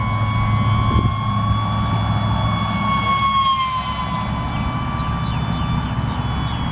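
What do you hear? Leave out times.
Radio-controlled model airplane's motor and propeller giving a high, steady whine as it flies past.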